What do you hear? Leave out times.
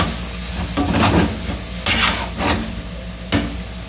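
Light kitchen clatter: scattered knocks and clicks of dishes and utensils being handled, over a steady low hum.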